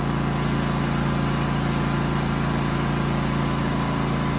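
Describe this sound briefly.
Genmax GM9000iED inverter generator running at a steady speed, an even engine hum with a constant tone over it.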